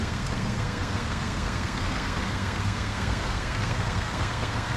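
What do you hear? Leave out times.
Steady heavy rain falling on a city street, with a low rumble of road traffic underneath.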